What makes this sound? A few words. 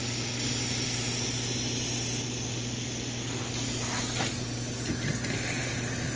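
hiss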